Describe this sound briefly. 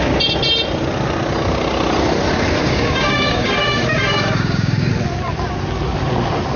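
Busy road traffic: engines running as cars and trucks pass close by, with vehicle horns honking several times.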